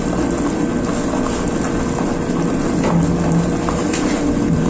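Chile negro sauce with onion simmering in a frying pan over a gas flame turned down low: a steady bubbling, with a few faint ticks.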